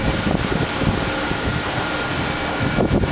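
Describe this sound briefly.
Steady machine-shop noise: a constant hiss and hum with a faint steady whine, and a few light knocks.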